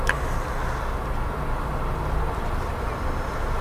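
Car engine and tyre noise heard from inside the cabin while driving: a steady low rumble.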